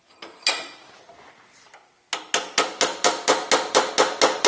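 A single metallic clink, then from a little before halfway a fast run of hammer blows on steel, about five a second, each one ringing. The blows are knocking a torch-cut bearing race off the crankshaft of a Koender's windmill compressor clamped in a vise.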